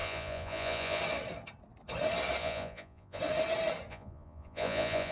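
Winch motor running in four short bursts, a steady whine each time, as it hauls a strap under load to pull a bent steering bar straight. The first burst is the longest, about two seconds, and the last is the shortest.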